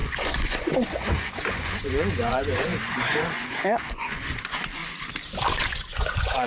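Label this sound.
fish splashing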